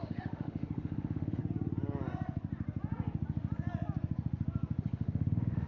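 Motorcycle engine idling close by with a rapid, even putter of about ten beats a second, growing a little louder near the end.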